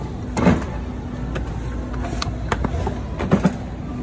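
A few sudden knocks and thuds as packs of drinks are grabbed off the store shelf and dropped into a metal shopping cart. The loudest is about half a second in, with smaller ones later and another near the end.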